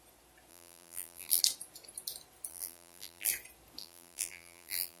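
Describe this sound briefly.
Close-miked mouth sounds of eating crisp fried rolls.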